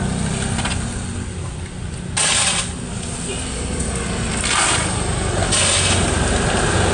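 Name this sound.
shovel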